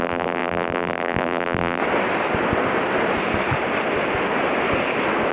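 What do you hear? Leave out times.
Steady rush of a rocky mountain stream: water cascading and running over boulders into a pool.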